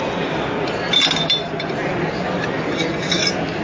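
A few sharp metal clinks with a brief ring about a second in, as the bent chrome pipe is worked out of the pipe bender's die and clamp. Steady crowd chatter runs underneath.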